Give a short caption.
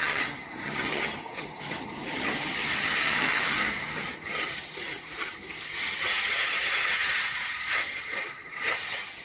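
Large foam car sponges soaked with soap lather, squeezed and kneaded by hand: wet squishing and a hiss of foam, coming in uneven surges.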